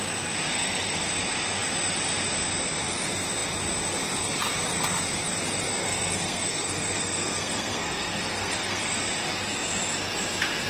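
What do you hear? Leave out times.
Radio-controlled model excavators running.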